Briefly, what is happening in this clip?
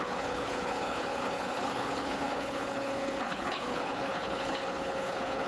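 Sumitomo S260F2 hydraulic excavator running as its boom, arm and bucket are worked.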